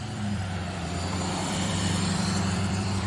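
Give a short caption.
A pickup truck driving past on the road.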